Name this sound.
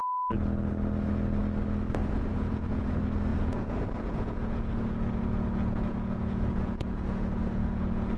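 engine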